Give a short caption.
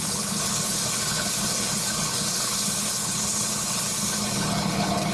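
Electric coral-fragging saw running steadily, cutting through the stony skeleton of a hammer coral colony to split off heads.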